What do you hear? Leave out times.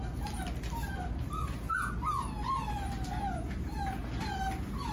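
Seven-week-old golden retriever puppies whimpering and yipping.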